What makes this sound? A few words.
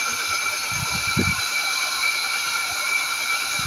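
cotton candy machine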